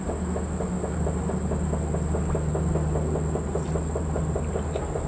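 Outdoor ambience: a steady high-pitched insect drone over a low hum, with a fast regular pulsing of about eight beats a second.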